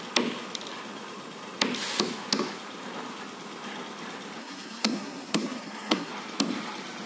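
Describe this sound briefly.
Hammer blows on timber and plywood concrete formwork, struck in irregular pairs and small groups with short pauses between.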